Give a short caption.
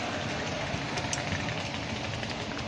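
Russian Railways double-deck passenger coaches rolling slowly past along the platform.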